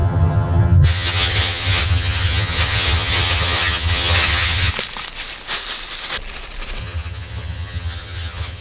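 A low rumble that cuts off about half a second in, then a thin plastic bag crinkling and rustling in the hands as flour is squeezed out of it into a metal baking tin.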